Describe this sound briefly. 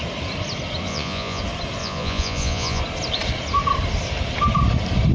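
Birds calling outdoors.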